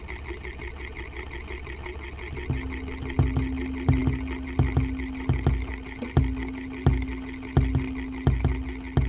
wobbly pot, Riga, Latvia - boiling water with a wobbly pot
boiling water with a wobbly pot